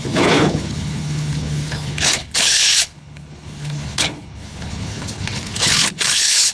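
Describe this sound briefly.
Ratchet and socket working the 10 mm water pump bolts out of a John Deere 4045T engine.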